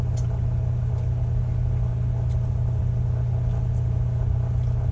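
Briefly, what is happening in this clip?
A steady low hum, with a few faint, short clicks of a metal spoon against a small metal pot.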